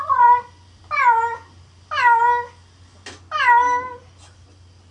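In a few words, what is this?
cat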